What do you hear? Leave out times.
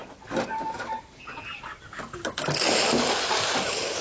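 Young pullets peeping, with scattered light clicks and scratching.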